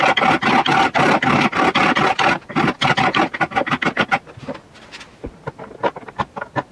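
Small hand file rasping the freshly hacksawed end of a metal bolt held in a wooden jig, in quick short strokes that turn lighter and sparser about halfway through. The filing cleans up the cut so the start of the thread is clean enough to thread into the inserts.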